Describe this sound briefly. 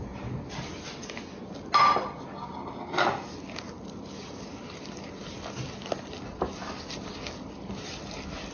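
Silicone spatula stirring a thick yogurt-and-spice marinade in a glass bowl: soft scraping with scattered light taps on the glass.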